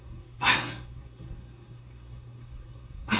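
A person breathing out twice in short, heavy exhalations while stretching, about half a second in and again near the end, over a faint low hum.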